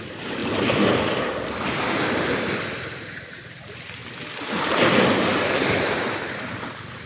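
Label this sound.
sea waves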